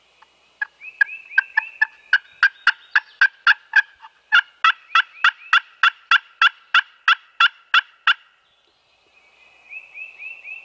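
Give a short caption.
Wild turkeys calling at dawn.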